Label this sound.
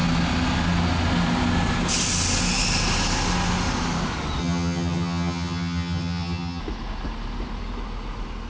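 diesel train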